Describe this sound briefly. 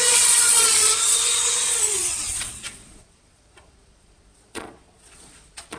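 Dremel rotary tool with a cutting disc cutting through a plastic fender flare: a high whine that repeatedly sags and recovers in pitch as the disc bogs in the cut.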